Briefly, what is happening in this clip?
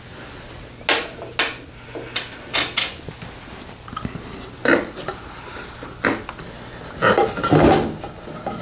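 Spanner work on the front fork leg of a 1972 Triumph Bonneville as the front wheel's axle fittings are undone.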